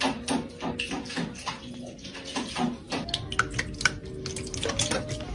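A cat's paw dipping into and splashing water in a small bowl, in irregular splashes and taps several times a second.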